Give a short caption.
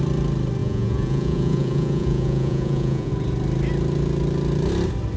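Quad (ATV) engine revved and held at high revs, its pitch wavering a little, while the quad is stuck on a sandy slope.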